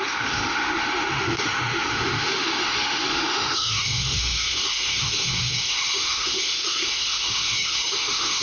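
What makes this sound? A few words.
frying pan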